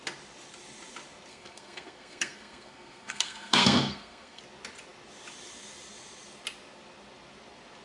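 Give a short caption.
Scattered small clicks and scrapes of a screwdriver working a screw terminal and handling the wires.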